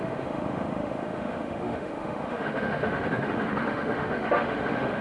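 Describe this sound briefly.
Yacht's inboard engine running steadily while the boat lies against the quay.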